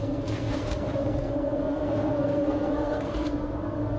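Steady engine drone, one even hum that holds its pitch throughout, with a few faint clicks.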